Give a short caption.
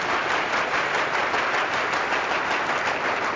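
Large crowd applauding in a hall.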